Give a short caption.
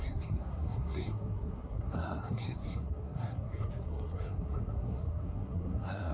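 Steady low road rumble of tyres and engines from a moving vehicle keeping pace with a heavy wrecker and its towed dump truck on a highway.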